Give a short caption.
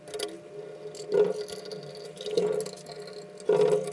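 A screwdriver and small metal parts clicking, scraping and knocking on the cast-metal terminal box of a three-phase electric motor as its terminal screws are worked and its cover is fitted and screwed down. The sounds are irregular.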